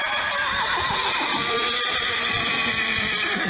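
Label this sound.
horse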